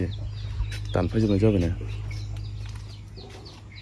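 Chickens clucking in the background, with a steady low hum underneath.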